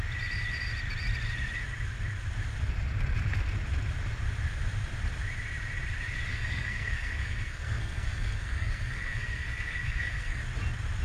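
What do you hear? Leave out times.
Freefall wind buffeting a helmet camera's microphone during a sit-fly skydive.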